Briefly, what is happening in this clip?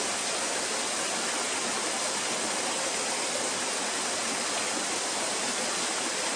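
Small cascading waterfall, about 10 to 12 feet high, with thin streams of water splashing steadily down rock ledges into a shallow pool. It makes an even, unbroken rush of falling water, bright and hissy with little low rumble.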